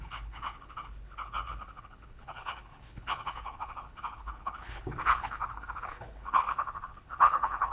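Fountain pen with a Jowo #6 medium nib writing upside down on paper: faint scratchy strokes of the nib, coming in short clusters with each letter. Reverse writing this nib is very scratchy.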